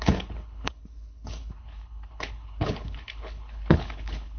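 Handling noises: a handful of sharp knocks and taps, about five spread over four seconds.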